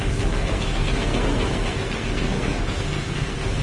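Soft rustling of clothing and yoga mats, with fine irregular scuffs, as seated people shake out their outstretched legs, over a steady low room hum.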